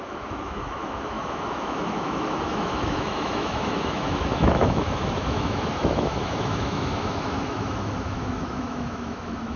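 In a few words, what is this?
tram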